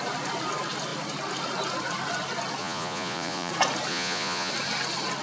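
Steady rushing and trickling of river water flowing, with a single sharp click just before three and a half seconds in.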